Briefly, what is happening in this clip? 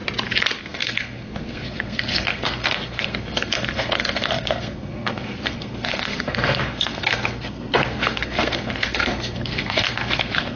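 Paper crinkling and rustling in irregular handfuls as shredded crinkle paper and paper packets are handled and pressed into glass mugs.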